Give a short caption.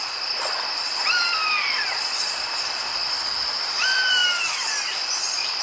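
Ambient rain soundtrack: a steady rain hiss under a continuous high insect drone.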